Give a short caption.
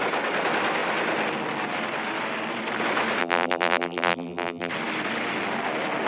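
Piston-engined WWII fighter planes droning in a dogfight, the engine pitch rising and falling as they dive and turn, mixed with machine-gun fire.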